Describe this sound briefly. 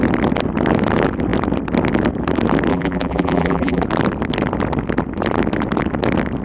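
Wind buffeting the microphone, with frequent knocks and rattles.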